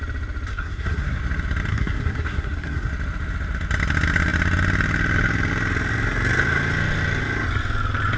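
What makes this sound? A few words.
ATV engine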